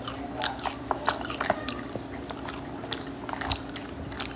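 A cat chewing a crunchy tortilla chip: irregular crisp crunches, a few each second.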